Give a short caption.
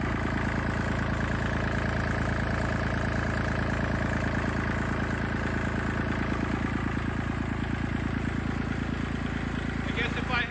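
Kubota D1703 three-cylinder direct-injection diesel in an L2501 tractor running steadily with an even, fast diesel clatter. Its injection timing has been advanced by removing one factory shim from the injection pump, and it has just been started for the first time after being put back together.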